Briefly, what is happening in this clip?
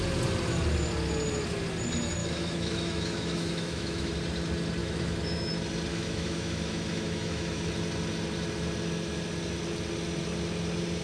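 Scania N230UD OmniDekka double-decker bus's diesel engine, heard from inside the passenger saloon.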